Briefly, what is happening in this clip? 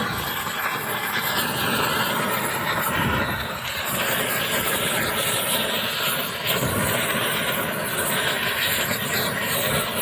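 Propane roofing torch burning steadily, its flame heating the seam of a torch-on bitumen waterproofing membrane.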